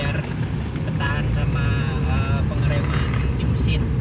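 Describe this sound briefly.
Small car's engine running steadily in first gear down a steep descent, heard inside the cabin. It is held back by engine braking with the clutch half engaged, the car heavily loaded.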